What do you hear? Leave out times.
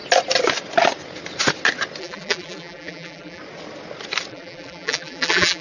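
Pot of food cooking on a stove: irregular sharp pops and clicks, a dozen or so, over a faint steady hiss.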